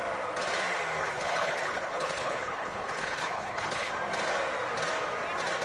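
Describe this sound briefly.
Motorcycle engines revving.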